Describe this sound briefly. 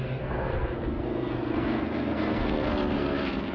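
Grumman TBM-3 Avenger's Wright R-2600 Cyclone twin-row radial engine and propeller droning steadily as the aircraft banks past overhead.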